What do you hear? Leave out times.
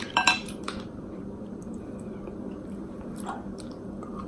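Snow crab leg shells cracking and the meat being picked out and chewed: a few sharp cracks and clicks.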